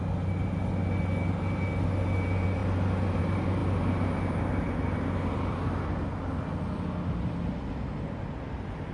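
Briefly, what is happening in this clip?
Diesel engines of Holmer sugar beet harvesting machines, a beet harvester and a beet transfer vehicle, working in the field.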